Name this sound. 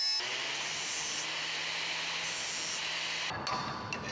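bandsaw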